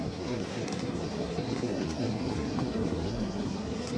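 Ketinting longtail racing boats with small 6–7 horsepower engines running at full speed together, a steady, unbroken engine noise.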